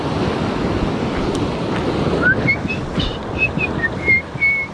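Steady sea and wind noise. About halfway through comes a short run of whistled notes, each at a different pitch like a little tune, the last one held a bit longer.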